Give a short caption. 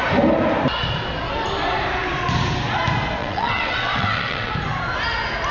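Volleyball rally in a gymnasium: the ball is struck and hit the floor.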